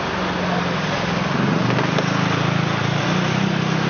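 Street traffic: a vehicle engine running steadily close by with a low hum, a little louder about one and a half seconds in, over general street noise.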